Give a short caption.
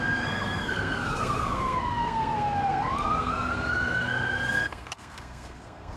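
An emergency vehicle's siren in a slow wail.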